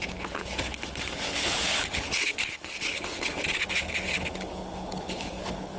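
Scraping, rustling and clicking from the camera being handled, over a steady low hum of the Kawasaki KLE 500's parallel-twin engine idling at a cold start. The handling noise stops about four and a half seconds in and leaves the even engine hum.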